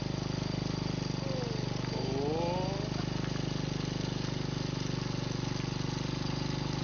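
Small vehicle engine running steadily with a fast pulsing beat, labouring at walking pace up a steep hill under the load of four riders.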